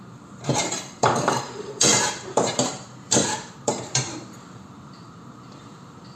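A kitchen utensil clinking and knocking against a cooking pan, about eight sharp strikes in quick succession, as julienned ginger is added to the oil. The knocking stops a little past halfway through.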